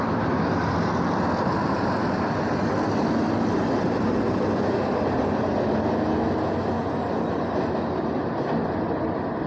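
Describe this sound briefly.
Steady road traffic noise from cars driving past close by, a mix of tyre and engine sound that swells and eases gently as vehicles come and go.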